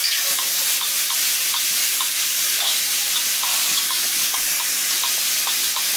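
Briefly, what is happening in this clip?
Sliced onion, tomato and peppers sautéing in coconut oil in a hot pan: a steady sizzle with frequent small crackles.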